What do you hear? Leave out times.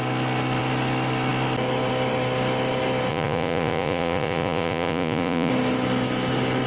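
Small outboard motor running steadily, pushing the boat along at a constant low speed, with a slight shift in its tone a few times.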